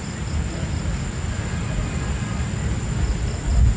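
Crickets trilling in a steady, high-pitched chorus, over an uneven low rumble.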